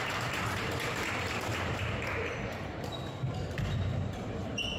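Gymnasium noise during a badminton match: background voices, a few low thuds, and two short high squeaks, about three seconds in and near the end, typical of shoes on a hardwood court.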